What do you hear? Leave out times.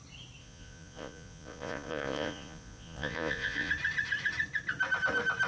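Waterslager canary singing.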